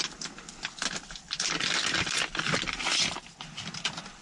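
Clear plastic bag crinkling and rustling in the hands, loudest for about two seconds in the middle, among small scattered clicks.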